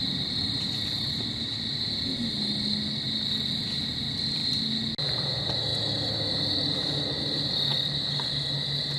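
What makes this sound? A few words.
cricket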